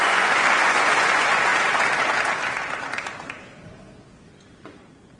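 Snooker audience applauding a century break. The applause holds strong for about three seconds, then dies away with a few last claps by about three and a half seconds in. One light click follows near the end.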